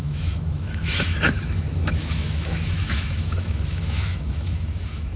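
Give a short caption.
Steady low rumble of a car's engine and road noise heard inside the cabin, with a few brief rustles of clothing close to the phone's microphone.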